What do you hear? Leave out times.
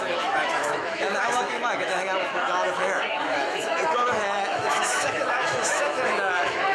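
Chatter of several people talking at once in a crowded room, voices overlapping.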